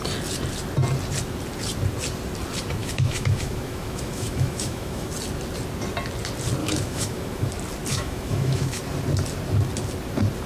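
Hands pressing and patting a raw ground-beef meatloaf mixture into a loaf in a cast iron skillet. The sound is quiet, scattered squishing with light taps and clicks.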